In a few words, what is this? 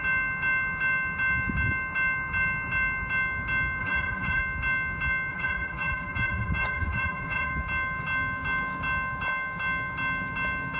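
crossing bell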